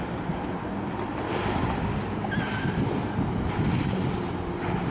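Jet ski engine running steadily, pumping water up a hose to a water-jet board whose twin jets blast spray onto the surface: a steady rushing hiss of spray over a low engine hum, with wind on the microphone.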